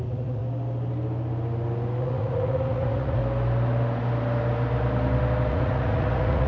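Arno Vitality 40 cm fan's round-stator motor, with no capacitor, running up on speed 3: a steady electrical hum under a whine that rises slowly in pitch and grows gradually louder as the blades gather speed. The shaft runs freely in its bushings with no play.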